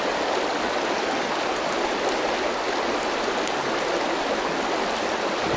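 Steady rushing of a river flowing beside a gravel bar, an even wash of water with a couple of faint ticks. Near the end a low rush starts as breath is blown onto the smouldering campfire kindling.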